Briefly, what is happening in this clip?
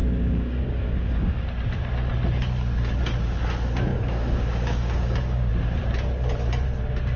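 Volvo ECR88 midi excavator's diesel engine running steadily while the boom, arm and upper structure are worked.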